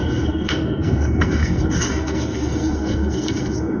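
A sheet of paper being folded and creased by hand on a table: soft rustling and sliding, with one sharp tick about half a second in.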